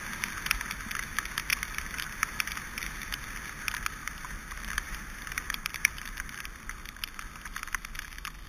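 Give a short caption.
Mountain bike rolling over a wet gravel and mud track: steady tyre noise with frequent sharp clicks and rattles from stones and the bike, over a low wind rumble on the microphone.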